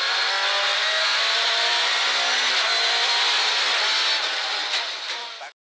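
Ford Escort Mk2 rally car's engine running at a fairly steady pitch, heard from inside the cabin. The sound cuts off abruptly near the end.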